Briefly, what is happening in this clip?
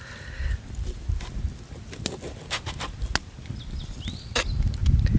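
Kitchen knife slicing a seared block of beef on a cutting board, the blade clicking against the board several times as each slice comes off.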